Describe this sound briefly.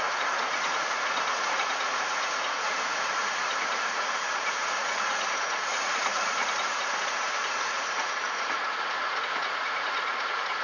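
Homemade metal lathe turning a metal shaft, the cutter taking a deep roughing cut of about 2 mm in one pass with a steady, even cutting sound. There is no chatter, a sign that the cut is rigid and clean this close to the chuck.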